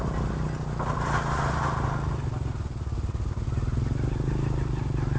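An engine running with an even low pulsing beat, growing slowly louder near the end.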